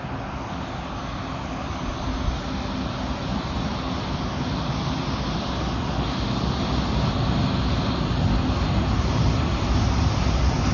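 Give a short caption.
Koleje Mazowieckie electric multiple unit approaching and running into the platform, its rumble growing steadily louder as it comes closer.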